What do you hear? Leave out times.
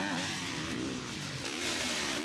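Four-stroke motocross bikes revving hard on a dirt track, the engine pitch climbing and dropping again and again with throttle and gear changes as bikes pass close by.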